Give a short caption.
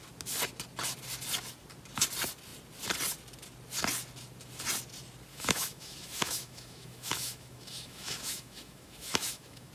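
A stack of 2018 Topps Heritage baseball cards being flipped through by hand, one card at a time slid across the stack.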